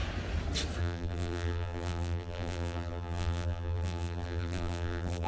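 Large-store background: a steady low hum with indistinct voices and scattered faint ticks and clicks.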